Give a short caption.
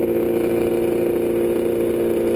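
Polaris Ultra 680 three-cylinder two-stroke snowmobile engine, piped, swapped into a Polaris Scrambler quad. While riding, its pitch keeps rising and falling with the throttle.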